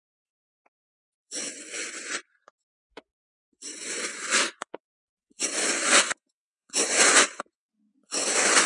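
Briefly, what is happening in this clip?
Kinetic sand being cut.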